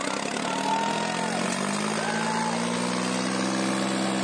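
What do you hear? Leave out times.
Tractor diesel engines running under heavy load as two tractors pull against each other in a tug-of-war.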